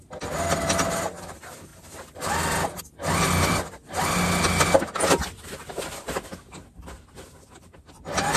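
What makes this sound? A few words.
sewing machine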